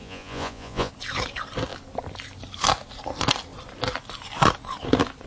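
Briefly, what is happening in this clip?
Close-miked biting and chewing of freezer frost and reshaped frozen ice.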